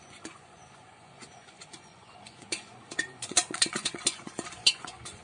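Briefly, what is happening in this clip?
Live fish flapping in an aluminium pot, rattling and tapping against the metal in bursts.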